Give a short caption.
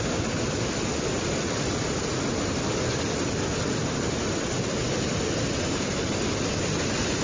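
Muddy flash-flood torrent rushing, a steady, unbroken noise of churning water.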